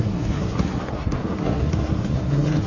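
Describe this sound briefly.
Steady wind rumble and rolling noise from an e-bike riding over packed snow, picked up by a camera mounted on the bike.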